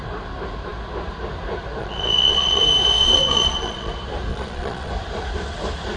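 Passenger coaches rolling past with a steady rumble and wheel clatter. About two seconds in, a high steel-wheel squeal rings out on one steady pitch for nearly two seconds, then stops.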